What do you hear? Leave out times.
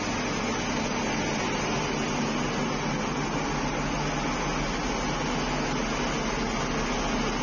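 WAG9 electric locomotive's onboard machinery giving a loud, steady hum and whir inside the cab, with a few fixed tones. It grows slightly louder.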